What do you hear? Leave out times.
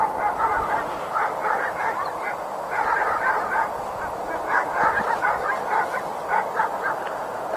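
Repeated short honking animal calls in quick bursts, coming and going throughout.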